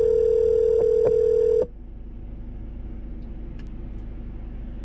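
Telephone ringback tone on an outgoing call: one steady ring about two seconds long while the number rings at the other end, then a pause of low hum before the line connects near the end.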